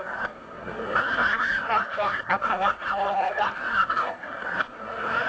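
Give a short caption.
Fire department two-way radio traffic: clipped, narrow-band voices over the dispatch channel, too garbled to make out.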